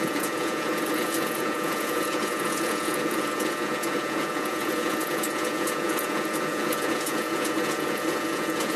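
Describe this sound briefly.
Steady, fast mechanical chatter with scattered light clicks, the sped-up audio of a time lapse of an engine block being cleaned.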